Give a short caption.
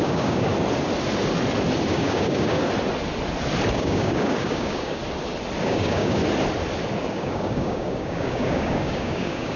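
Ocean surf ambience.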